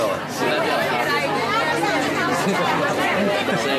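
Speech: several people talking at once, a crowd's chatter with no single clear voice.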